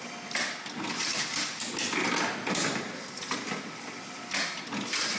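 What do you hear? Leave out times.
SPOT Tippy Pack table-top strapping machine cycling again and again as it straps stacks of plastic IC trays with PP strap.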